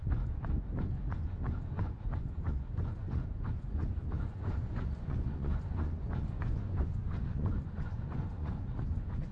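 A runner's footsteps on a park path, an even beat of about three steps a second, over a steady low rumble.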